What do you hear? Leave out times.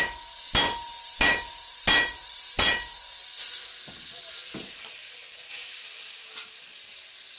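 Hammer striking metal that rings after each blow: about ten slow, heavy blows.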